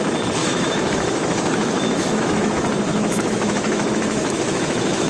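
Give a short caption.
Helicopter rotor and engine noise: a steady, even drone.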